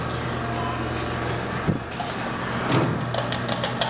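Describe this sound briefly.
Dover traction service elevator doors sliding.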